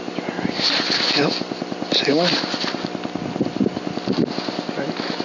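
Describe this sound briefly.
Hushed, breathy speech in three short bursts, one of them a quiet 'okay', over a steady low hum. No shot is fired.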